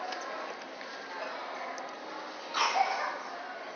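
Background chatter of voices in a restaurant dining room, with a brief loud sound about three seconds in.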